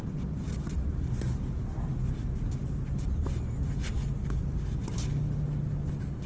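A tennis rally: sharp racket strikes and ball bounces every second or so, over a steady low rumble.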